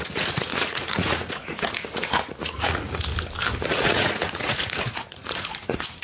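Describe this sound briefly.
Close-miked crunching and chewing of crisp Trader Joe's Jerk-style plantain chips: dense, irregular crackly bites throughout.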